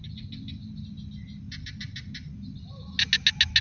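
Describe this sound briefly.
Night chorus of crickets and other insects chirping.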